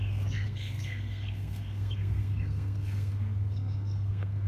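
Small birds chirping: many short, high, falling chirps in quick succession, over a steady low hum.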